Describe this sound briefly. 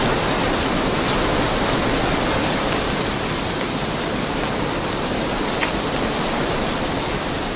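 Wind blowing through trees.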